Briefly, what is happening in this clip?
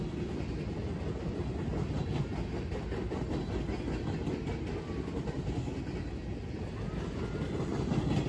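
Empty railroad flatcars of a long freight train rolling past at speed.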